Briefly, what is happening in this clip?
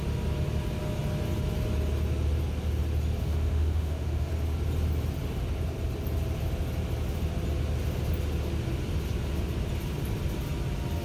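Cabin of a 2010 New Flyer D35LFR diesel city bus under way: a steady low engine drone with road noise.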